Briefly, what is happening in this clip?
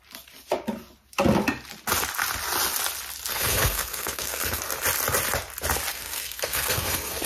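Plastic bubble wrap being unwrapped and crumpled by hand.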